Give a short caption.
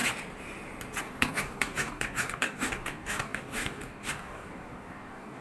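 Hand rubbing a waxing strip briskly over hot wax on a forearm.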